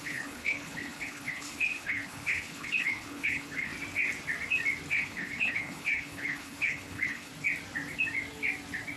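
Small birds chirping in a quick, unbroken run of short notes, about three a second, over trickling water. A low steady hum runs underneath.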